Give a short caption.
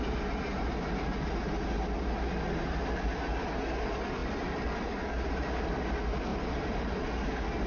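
Freight train cars rolling past close by: a loud, steady rumble of steel wheels on the rails that holds even throughout.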